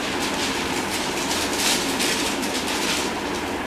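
Steady background room noise with a few faint, soft rustles.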